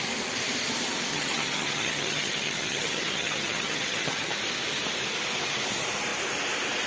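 Small creek waterfall at low flow, water pouring steadily with an even hiss, and a few faint clicks about four and a half seconds in and again near the end.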